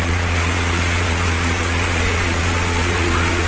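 Air-conditioned LHB passenger coaches of an electric express train rolling slowly past as it pulls out of a station: a steady low rumble with an even hiss over it.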